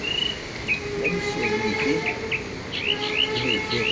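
Small birds chirping: a run of short, high rising chirps, several a second, over a faint steady hum.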